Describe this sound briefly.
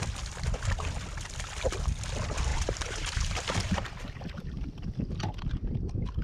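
Wind buffeting the microphone in a steady low rumble.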